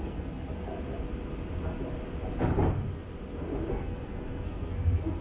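Metro train heard from inside the carriage while running: a steady low rumble, with one brief louder clatter of the wheels about two and a half seconds in.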